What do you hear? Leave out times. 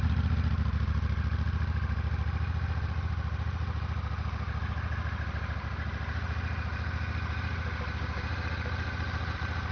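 Honda Rebel 1100's 1,084 cc parallel-twin engine idling steadily after start-up, heard through the stock exhaust.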